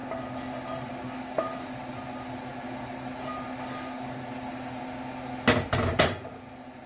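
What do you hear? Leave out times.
Cast iron skillet and wooden spatula scraping and knocking over a steady mechanical hum with a low tone. There are a few single knocks.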